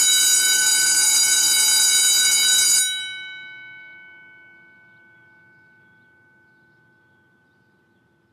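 An alarm bell rings loudly for about three seconds, then stops suddenly and its ring fades away over the next few seconds.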